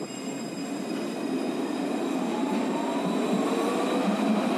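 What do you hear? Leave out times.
Luas Alstom Citadis tram pulling away from the platform and accelerating past.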